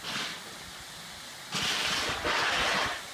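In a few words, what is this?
water jet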